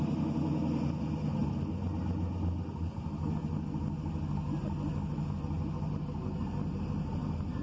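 Engine of a lifted, military-style flatbed truck on big off-road tyres running at low revs as the truck creeps past. The low, steady engine note eases a little about two and a half seconds in.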